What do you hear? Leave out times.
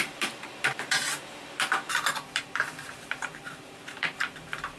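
Irregular small clicks and taps of 3D-printed plastic brackets being shifted along a wooden dowel and set against the floor, with quiet gaps between.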